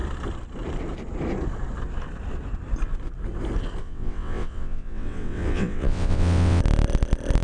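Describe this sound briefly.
Motorized bicycle rolling off under pedal power, with wind rumble and rattles, while its 80cc Zeda two-stroke engine is bump-started.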